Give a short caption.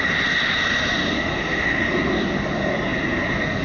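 Fighter jet engine running loud, a steady high-pitched whine over a dense rush of noise.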